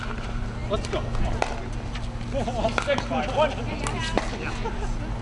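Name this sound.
pickleball paddle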